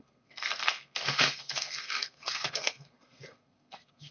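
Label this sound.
card pack wrapper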